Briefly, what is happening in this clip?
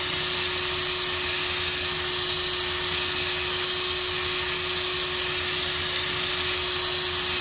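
Hitachi cordless drill spinning a wool buffing pad with rubbing compound against a guitar pickguard: a steady motor whine with a constant hiss.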